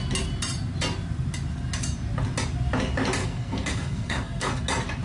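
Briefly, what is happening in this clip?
Onion-tomato masala sizzling in a steel pan while a metal spoon stirs it, clinking and scraping against the pan.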